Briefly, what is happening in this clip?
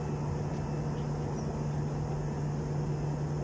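Airliner cabin noise in flight: a steady drone of engines and rushing air, with a strong constant low hum.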